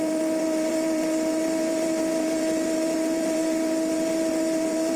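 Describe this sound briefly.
Cessna 172N's four-cylinder Lycoming engine and propeller running steadily in flight, heard from outside the fuselage with airflow noise: a continuous droning hum whose pitch creeps up slightly.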